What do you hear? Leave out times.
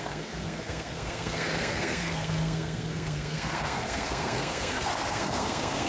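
Small waves washing onto a pebble shore, with wind on the microphone, over the steady drone of a small fast motor craft's engine out on the water.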